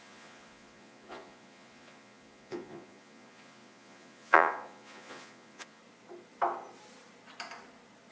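Glassware handled on a wooden table: a small glass whiskey bottle and a shot glass are set down and picked up, giving a string of light knocks and clinks, the loudest about halfway through.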